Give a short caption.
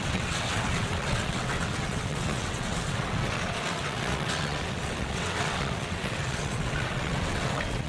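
Freight cars of a slow-moving train rolling past: a steady rumble of steel wheels on the rails, with scattered clickety-clack clicks as the wheels pass.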